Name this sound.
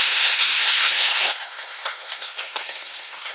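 frying food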